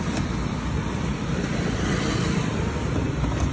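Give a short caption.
Road traffic with a steady low rumble, and two short car-horn toots.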